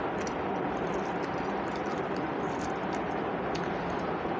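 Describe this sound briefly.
A steady rushing noise with faint, irregular mouth clicks and smacks of a person chewing a mouthful of rice and curry eaten by hand.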